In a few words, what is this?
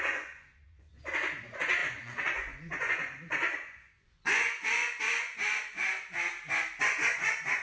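duck call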